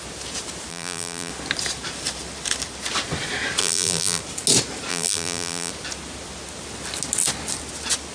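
Scissors snipping linen ribbon: a few short snips in a cluster about four seconds in and a couple more later, with light rubbing of ribbon and card between.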